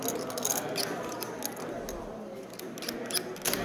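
Poker chips clicking faintly as they are handled on the felt, a scatter of light, irregular clicks.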